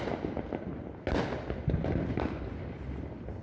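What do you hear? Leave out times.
Aerial fireworks going off.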